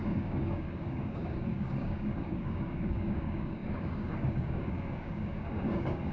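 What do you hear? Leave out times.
Train running along the track, heard from on board: a steady low rumble of wheels on rail, with a few faint clicks now and then.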